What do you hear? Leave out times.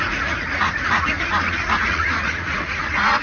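A flock of domestic ducks quacking and chattering non-stop, many overlapping calls.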